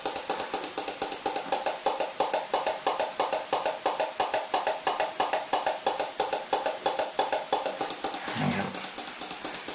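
12 V relay in a home-made relay flasher circuit clicking rapidly and evenly, about five clicks a second, as its contacts switch on and off; the relay-and-capacitor circuit is oscillating, its rate set by a 470 µF capacitor.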